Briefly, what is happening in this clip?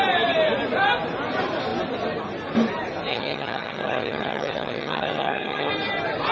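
Crowd chatter: many people talking over one another at once, with some raised voices calling out.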